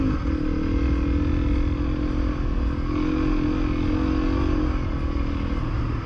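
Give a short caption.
Honda CRF250L's single-cylinder four-stroke engine running steadily under way, its pitch dipping and recovering a few times with throttle changes.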